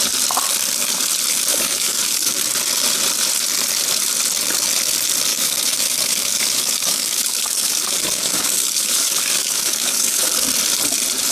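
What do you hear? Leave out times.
Steady stream of tap water gushing and splashing onto leafy greens in a bamboo basket as they are rinsed and turned by hand.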